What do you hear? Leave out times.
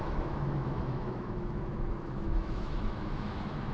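BMW M2 (F87) with its 3.0-litre turbocharged N55 straight-six and an aftermarket Bob Williams exhaust, heard from the cabin with the windows down.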